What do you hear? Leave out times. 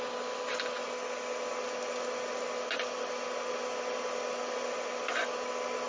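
Sliced pork and carrot strips sizzling in a nonstick frying pan, stirred with a spatula that scrapes and clatters now and then.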